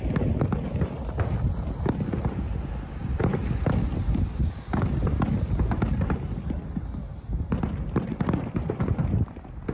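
Fireworks display: aerial shells bursting in a rapid, irregular run of bangs and crackles, several a second, over a low rumble, with a denser cluster of bangs about seven and a half seconds in.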